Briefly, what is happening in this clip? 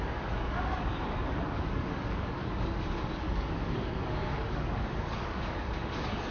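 Steady low rumble of a large indoor public space, with a faint murmur of people's voices underneath.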